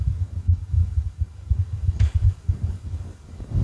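Handling noise from a handheld microphone as it is taken off its stand and carried: a run of irregular low thumps and bumps, with a brief rustle about two seconds in.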